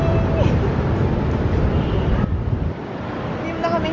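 Steady low rumble of outdoor background noise, like distant traffic, with a drawn-out call fading out about half a second in and a voice starting near the end.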